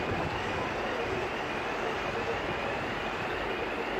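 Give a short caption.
Distant emergency-vehicle siren approaching.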